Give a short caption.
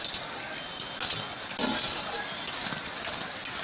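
Steel slotted spoon clinking and scraping against a steel frying pan and a ceramic plate as fried raw-banana koftas are lifted out of the oil and set down, in irregular clicks.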